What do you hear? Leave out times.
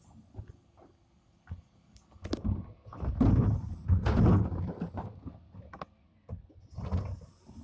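Brown plastic wheelie bins being emptied by a refuse lorry's rear bin lift: several rounds of rumbling, knocking and thudding as the bins are wheeled up, raised, tipped and shaken out, with quieter gaps between.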